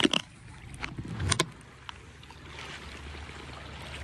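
Kayak paddling on open water. A few sharp paddle knocks and splashes come in the first second and a half, then a steady wash of water.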